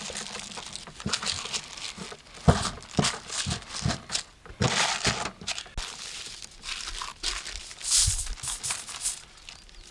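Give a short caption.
Wrapping sheets crinkling, crumpling and tearing in irregular handfuls as seasoned beef shanks are wrapped into a tight parcel.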